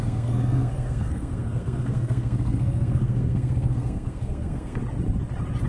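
Motorcycle engine running steadily while the bike is ridden slowly over a dirt track. The engine note dips briefly about four seconds in, then picks up again.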